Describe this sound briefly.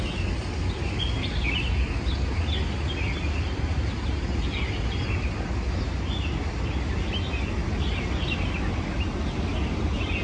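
Small birds chirping in short, scattered calls over a steady low outdoor rumble.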